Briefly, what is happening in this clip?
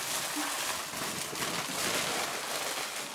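Loose candy-coated chocolates and plastic-wrapped sweets rattling and crinkling steadily as hands dig and stir through a large pile of candy.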